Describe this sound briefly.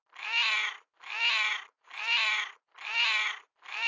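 A hungry cat meowing over and over.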